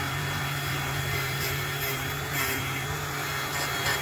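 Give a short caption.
Handheld rotary tool running steadily with a small wire brush wheel scrubbing bare die-cast metal: a constant motor whine under a scratchy brushing noise. It is cleaning the last paint off a model car body after paint stripper.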